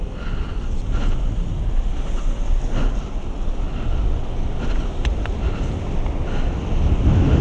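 Wind buffeting the microphone: a steady low rumble, with a few faint clicks in the middle.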